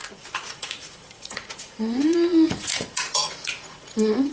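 A fork and the ketchup packaging clicking and scraping against a ceramic plate as pasta is served. Twice, about two seconds in and near the end, there is a short wordless hum from the eater.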